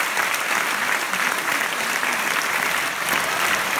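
Theatre audience applauding steadily, a dense mass of clapping hands.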